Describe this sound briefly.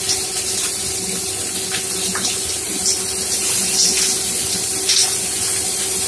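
Fish-paste-stuffed large chilies frying in hot oil in a frying pan: a steady sizzle with scattered pops and crackles.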